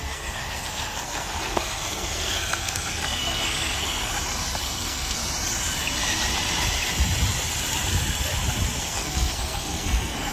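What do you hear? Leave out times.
Radio-controlled model construction vehicles running.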